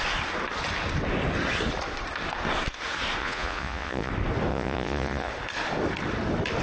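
Ice hockey skates scraping and carving on the ice during play, with wind rushing over the action camera's microphone and a few sharp knocks of stick and puck.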